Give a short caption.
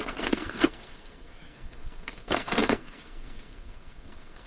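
Utility knife scraping and slicing through packing tape on a cardboard box: a run of short irregular scrapes and ticks with a few longer rasps.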